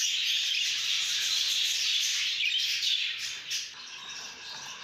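Budgerigars chattering and warbling, a dense scratchy twittering that becomes quieter a little before the end.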